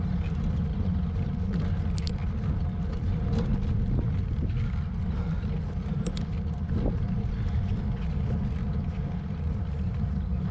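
Steady low rumble of wind and road noise on a moving camera's microphone, with a couple of faint ticks.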